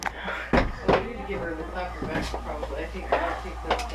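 Irregular knocks and taps as a toddler bangs a handheld toy against the inside of a playhouse, the sharpest about a second in, with faint babble and voices between them.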